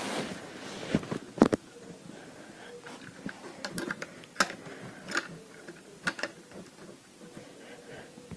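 Hands handling a LEGO-brick rubber band gun: irregular sharp plastic clicks and knocks from the bricks and rubber bands, with a soft rustle near the start.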